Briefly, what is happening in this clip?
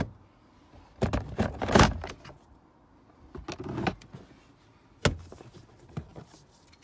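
Hands working plastic interior trim and the cabin-filter housing under the glovebox of an Opel Zafira Tourer: irregular clicks, knocks and plastic rattles.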